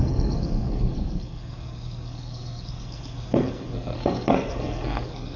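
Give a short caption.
Aerial fireworks.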